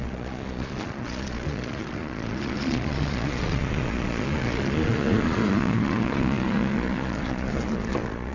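A car driving along the street, its engine hum and tyre noise growing louder about halfway through and then fading as it passes.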